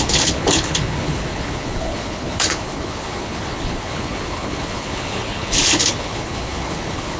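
Short sharp clicks over a steady hiss: a few in quick succession at the start, a single sharper, louder click about two and a half seconds in, and another quick cluster around six seconds in.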